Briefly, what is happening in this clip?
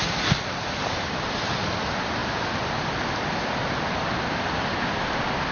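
Steady wind noise buffeting the microphone.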